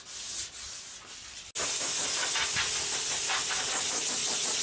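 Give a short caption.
Hand sanding of a painted metal car body panel with a sanding sponge, in quick back-and-forth strokes, roughing up the old paint and taking off surface rust.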